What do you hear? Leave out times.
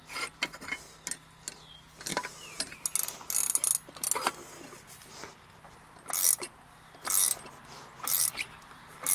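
Ratchet wrench clicking as it winds the caging bolt nut on an air brake spring chamber, caging the spring brake.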